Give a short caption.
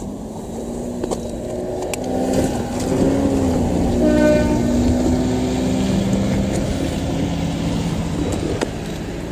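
KiHa 48 diesel railcar engine running and building up, its pitch bending as it works.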